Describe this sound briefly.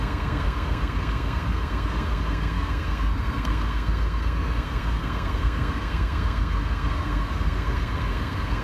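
Car interior noise.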